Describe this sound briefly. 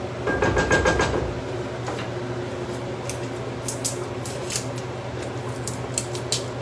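Light kitchen handling sounds over a steady low hum.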